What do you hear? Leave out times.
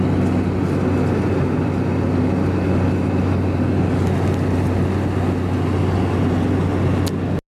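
Steady cabin noise of an airliner in flight: a loud, even rush with a low hum underneath.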